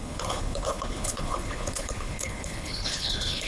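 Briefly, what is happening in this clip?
Birds chirping in woodland ambience, with scattered sharp clicks and ticks.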